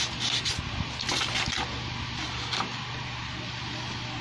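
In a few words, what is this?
drawing compass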